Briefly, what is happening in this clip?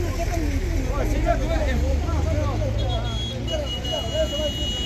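Street sound: a vehicle engine's low, steady rumble under several people talking in the background.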